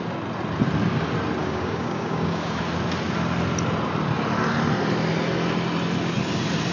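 Street traffic: a vehicle engine hum and tyre noise, with a vehicle passing closer and louder from about four and a half seconds in, fading near the end.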